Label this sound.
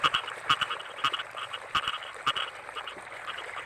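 frog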